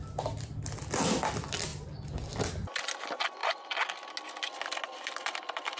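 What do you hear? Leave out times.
A brown-paper and cardboard parcel being handled and cut open.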